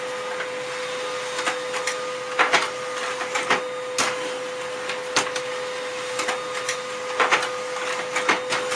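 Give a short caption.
A steady hum with irregular sharp clicks and knocks over it, cutting in and out abruptly.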